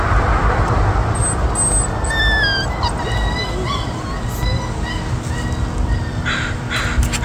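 Beagle puppies giving short, high-pitched whimpering squeaks and whines, several in a row with some falling in pitch, with a little rustling near the end.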